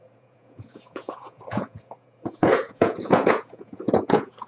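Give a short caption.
Cardboard trading-card boxes and their packaging being handled and opened.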